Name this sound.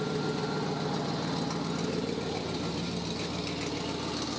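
van engine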